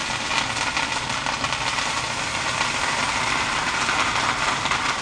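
Margarine-spread bread sizzling steadily in a hot cast-iron sandwich maker, with faint crackles, as the fat melts onto the iron.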